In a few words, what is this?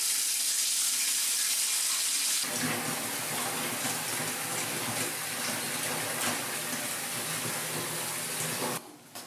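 bathtub faucet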